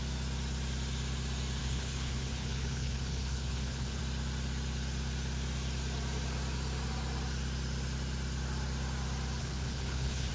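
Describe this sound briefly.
3M Accuspray compressed-air cup gun spraying gelcoat: a steady hiss of air and atomized gelcoat over a steady low machine hum.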